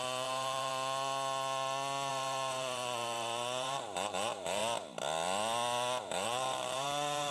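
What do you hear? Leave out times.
New West 588 two-stroke chainsaw, run without a muffler, cutting into the trunk of an old teak tree. At full throttle the engine pitch rises and sags as the chain bogs and recovers in the hardwood.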